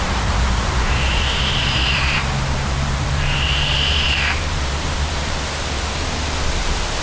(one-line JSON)
{"title": "Ponte Spin' a Cavallu, Sartène, France - Ponte Spin", "date": "2022-07-26 16:00:00", "description": "wind in trees, dog, people, frog, road noise\nCaptation : ZOOM H6", "latitude": "41.66", "longitude": "8.98", "altitude": "25", "timezone": "Europe/Paris"}